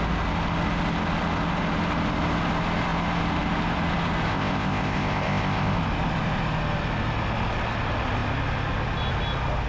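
Yamaha XSR155 single-cylinder motorcycle engine running steadily at cruising speed under a loud, steady rush of wind and road noise on the rider's microphone. The engine note drops lower about six and a half seconds in.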